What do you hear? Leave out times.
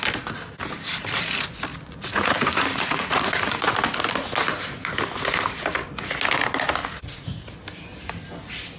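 Brown kraft paper envelope rustling and crinkling as it is handled, folded and pressed shut, in irregular bursts with a couple of short lulls.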